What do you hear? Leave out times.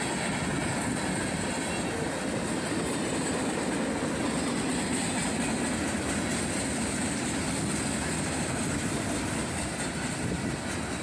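Freight cars rolling past: a steady rumble of steel wheels on rail, with a steady high-pitched squeal over it.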